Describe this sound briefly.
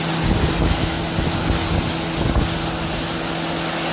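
Rolls-Royce Gem turboshaft gas turbine engine running.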